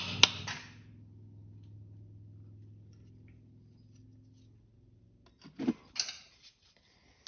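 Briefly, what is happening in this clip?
A hammer taps a steel bolt extractor into a drilled-out, rust-seized exhaust manifold bolt in a cylinder head, setting it to bite.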